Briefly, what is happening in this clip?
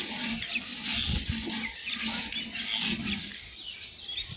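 Cattle munching fodder at a trough, with repeated crunching bites.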